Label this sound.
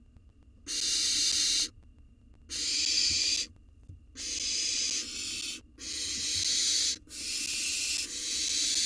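barn owl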